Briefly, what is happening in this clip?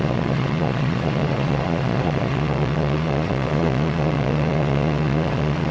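Triumph Rocket 3 R's inline-three engine running at steady cruising revs under way, with wind and tyre noise.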